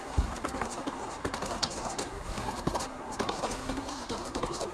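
Chalk writing on a blackboard: a run of short scratches and taps as a line of an equation is written, with one dull knock about half a second in.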